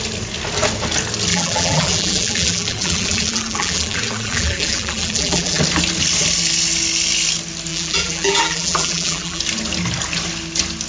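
Water running from a kitchen tap into the sink, a steady rush with a few scattered knocks and clinks.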